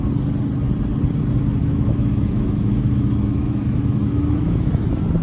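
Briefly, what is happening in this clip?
Small boat's outboard motor running steadily under way, with the rush of wind and water.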